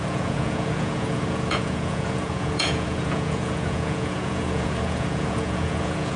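Two sharp clinks of metal cutlery against a plate about a second apart, the second much louder, over a steady low hum.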